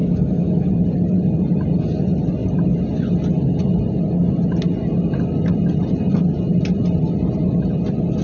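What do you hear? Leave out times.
Steady cabin rumble inside an Airbus A320-family airliner taxiing along the runway after landing: engines at low thrust and wheels rolling on the runway, with a steady low hum.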